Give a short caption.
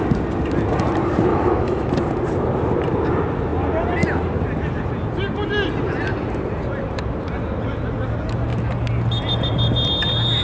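Players' scattered shouts and calls during an outdoor five-a-side-style football match, over a steady low hum of urban traffic.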